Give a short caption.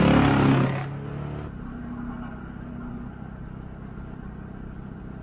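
Wood chipper running.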